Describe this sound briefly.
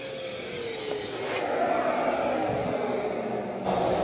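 Shaper Origin handheld CNC router's spindle winding down after finishing a cut.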